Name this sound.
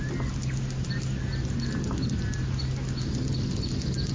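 insects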